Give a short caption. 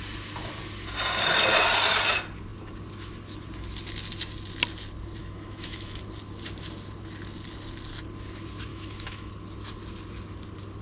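Small crackles and clicks of crisp toasted bread being torn by hand and a spoon touching a frying pan, over a steady low hum.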